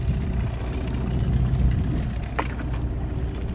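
A steady low mechanical hum, like an engine running, with one short high chirp about two and a half seconds in.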